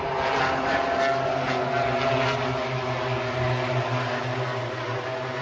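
A pack of MotoGP racing motorcycles passing at full throttle, their 1000 cc four-cylinder engines running at high revs. The sound is loudest about half a second in, then eases a little as the bikes pull away.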